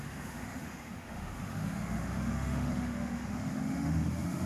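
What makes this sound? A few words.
fire engine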